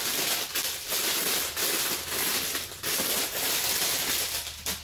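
Clear plastic packaging bag crinkling and rustling in the hands as a piece of clothing is worked out of it, with a sharp click near the end.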